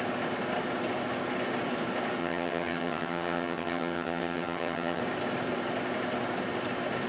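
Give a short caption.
GE Dual Wave microwave oven running: a steady, even hum with fan noise and no change in level.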